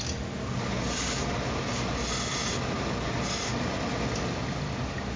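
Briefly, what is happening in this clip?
Steam iron hissing in several short bursts as it presses the hem of a suit jacket, over a steady low hum. Two light clicks come just before the first burst.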